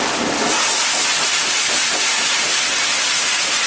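High-velocity pet force dryer blowing air through its hose and nozzle into a dog's coat: a loud, steady rushing hiss.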